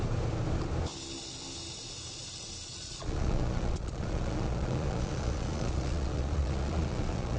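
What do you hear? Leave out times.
Two short blasts of hissing air or spray.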